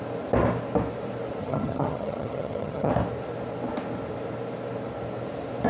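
Glass jars and a bottle being set down on a countertop: a few sharp clinks and knocks, about half a second in, again between one and a half and three seconds in, and a quick pair near the end.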